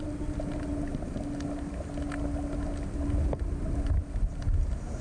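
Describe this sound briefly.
Steady low motor hum over heavy low rumbling, with wind buffeting the microphone.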